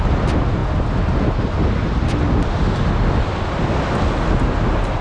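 Wind buffeting the microphone over the steady wash of ocean surf breaking against the rocks of a jetty.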